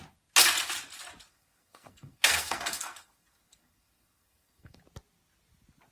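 Golf discs striking a homemade basket's hanging 1/2-inch PVC pipe 'chains', twice, each a sharp hit followed by the plastic tubes clattering for about half a second. A few faint knocks near the end.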